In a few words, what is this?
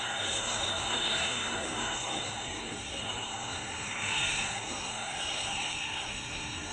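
jet engine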